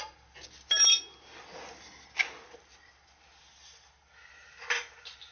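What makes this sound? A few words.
hand tools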